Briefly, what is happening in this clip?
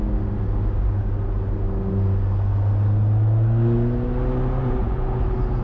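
Alfa Romeo 4C's mid-mounted turbocharged 1.75-litre four-cylinder engine running at low revs, heard from inside the cabin while cruising slowly.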